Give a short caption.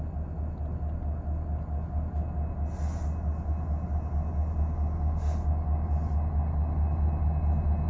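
Union Pacific EMD SD70M diesel locomotive #4261 approaching at the head of a freight train: a steady low engine rumble that grows louder as it draws near.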